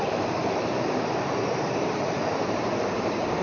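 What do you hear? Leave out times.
Big Thunder Mountain Railroad mine-train roller coaster running on its track: a steady, loud rumble of the train rolling through the cave.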